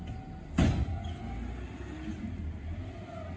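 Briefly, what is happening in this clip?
Natural-gas front-loader garbage truck with an automated carry-can arm emptying recycling carts. The engine and hydraulics run while the arm lifts and tips the carts, with repeated clanks and the clatter of recyclables dropping into the can.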